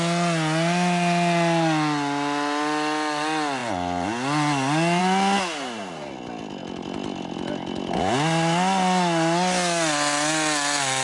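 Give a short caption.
Husqvarna two-stroke chainsaw cutting through a log, its engine pitch wavering as the chain bogs and frees in the wood.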